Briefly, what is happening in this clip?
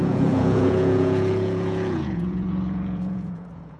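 Motor vehicles passing on a road.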